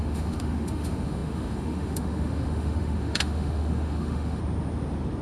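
Steady low outdoor background rumble, with a couple of sharp clicks, the louder one about three seconds in.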